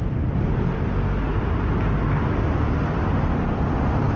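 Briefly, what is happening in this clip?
City street traffic: cars passing by one after another over a steady background of road noise.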